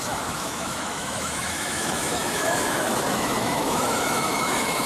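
Kyosho Fazer Mk2 1/10 scale electric RC touring cars racing, their motors whining in tones that rise and fall with the throttle over a steady hiss.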